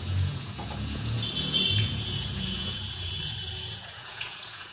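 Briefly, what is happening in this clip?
Vegetable Manchurian balls deep-frying in hot oil in a kadai: a steady sizzling hiss with scattered small pops and crackles.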